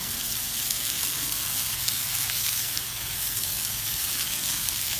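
Chicken pieces, zucchini and yellow squash frying on a Blackstone flat-top griddle: a steady sizzle.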